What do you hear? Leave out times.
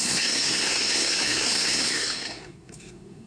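Electric stick hand blender with a whisk attachment running steadily in a stainless steel bowl, whipping a mixture into a white foam.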